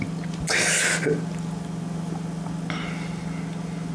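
A short breathy noise from a man close to the microphone about a second in, over a steady low hum.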